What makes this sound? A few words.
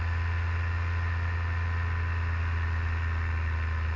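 paramotor engine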